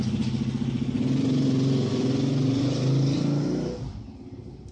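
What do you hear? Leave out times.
Caravan mover's electric motors running, driving the caravan along.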